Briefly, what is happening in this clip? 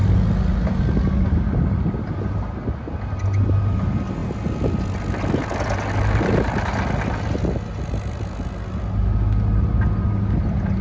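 Diesel engine of a JCB 8055 ZTS rubber-track mini excavator running as the machine is worked, its note rising and falling with the load.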